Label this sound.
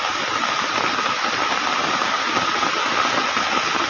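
rain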